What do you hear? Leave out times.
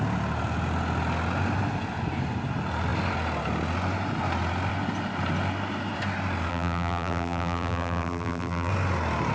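New Holland 3600 tractor's three-cylinder diesel engine running hard under heavy load, pulling a loaded trailer up a slope. The engine note wavers up and down as it labours.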